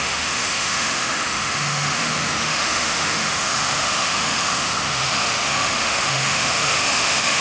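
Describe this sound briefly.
Multi-engine modified pulling tractor running at full power as it drags the weight-transfer sled down the track, a loud, dense engine noise. It builds slightly.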